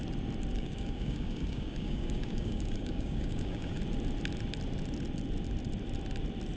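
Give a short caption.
Wind rushing over the camera microphone of a tandem paraglider in flight.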